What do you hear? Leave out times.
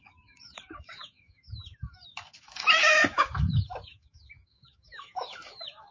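A flock of young chickens peeping and clucking: many short, high calls throughout.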